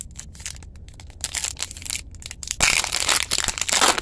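Foil trading-card pack wrapper crinkling as it is handled, then torn open with a loud stretch of tearing and rustling about three seconds in.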